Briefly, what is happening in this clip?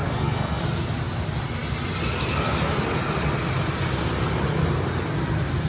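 Street traffic noise: a steady low rumble with a faint hiss above it.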